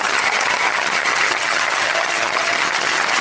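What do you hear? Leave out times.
Concert audience applauding, a dense, steady clapping from a large crowd.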